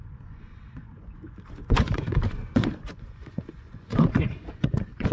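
A hooked fish splashing and thrashing at the side of the boat as it is landed, with knocks from about one and a half seconds in.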